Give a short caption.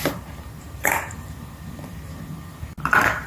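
A person biting and chewing crunchy brown clay: sharp, irregular crunches.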